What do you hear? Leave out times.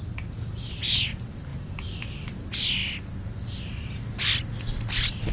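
Young European starlings calling.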